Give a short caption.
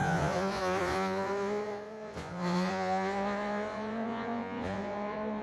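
Rally car engines revving hard as the cars accelerate, the pitch climbing and dropping back again and again through gear changes.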